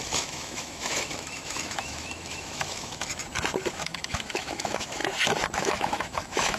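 Footsteps on leaf-littered ground and the rubbing and knocking of a hand-held camera being handled. The clicks and rustles grow denser and louder after about three and a half seconds and stop shortly before the end.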